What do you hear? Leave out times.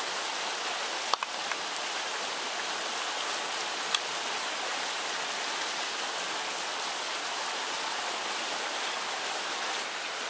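Shallow stream rushing over rocks, a steady wash of water, with a few short sharp clicks.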